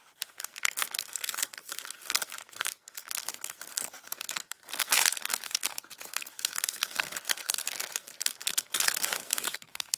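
Plastic snack-cake wrapper crinkling and crackling as it is pulled open by hand, in irregular bursts that are loudest about halfway through. Near the end the clear plastic tray inside crackles as it comes out.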